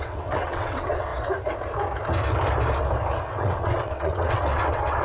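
Passenger train in motion heard from inside the carriage: a steady low rumble with irregular knocks and clicks from the wheels on the rails.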